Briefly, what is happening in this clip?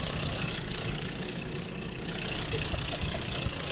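Vehicle engine running steadily at low speed, heard from inside the cab.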